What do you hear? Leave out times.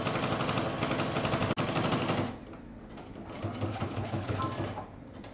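Home sewing machine running at speed, sewing a narrow zigzag stitch through several layers of knit fabric.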